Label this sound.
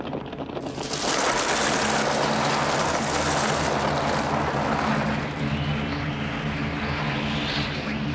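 crows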